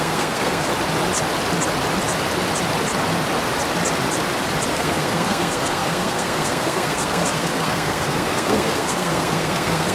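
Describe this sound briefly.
Steady rain-like water noise serving as a subliminal's masking track: an even hiss with faint crackling drops scattered through it.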